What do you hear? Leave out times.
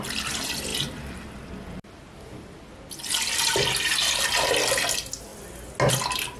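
Liquid poured into a stainless steel pot of raw chicken gizzards.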